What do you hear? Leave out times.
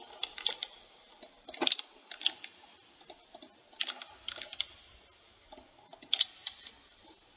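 Computer mouse buttons and keyboard keys clicking irregularly, several quick clicks at a time.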